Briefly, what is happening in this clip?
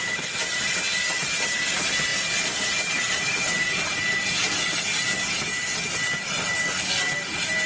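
USATC S160 2-8-0 steam locomotive No. 6046 passing with its coaches: a steady hiss of steam and rail noise. Over it runs a steady high-pitched warning tone from the level crossing.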